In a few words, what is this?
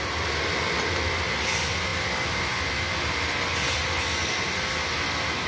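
machinery noise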